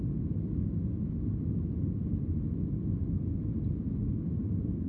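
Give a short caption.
Steady, deep roar of a Boeing 737 heard inside the passenger cabin during its climb after takeoff: engine noise and rushing air, with no change in level or pitch.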